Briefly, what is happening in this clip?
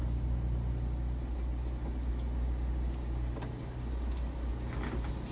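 Cab noise of a tractor-trailer under way at road speed: a steady low engine drone and road rumble, with a few light clicks and rattles.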